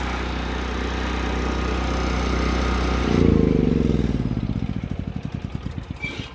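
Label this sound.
generator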